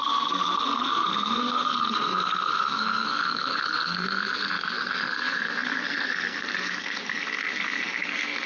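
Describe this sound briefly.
Water pouring into a tall glass measuring cylinder.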